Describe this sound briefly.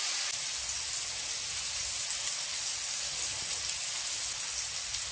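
Chicken breast fillets frying in a non-stick pan with a steady sizzle.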